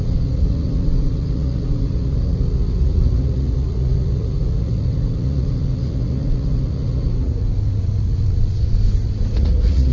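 City bus engine droning steadily inside the passenger cabin as the bus drives; its note drops to a lower pitch about two-thirds of the way through. A few short clicks or rattles come near the end.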